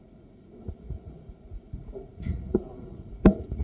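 Handling noise from a handheld microphone: scattered low thumps and a few sharp knocks, the loudest about three and a half seconds in.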